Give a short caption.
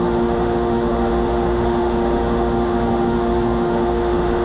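Powermatic spindle shaper and shop dust collector switched on and running loud and steady.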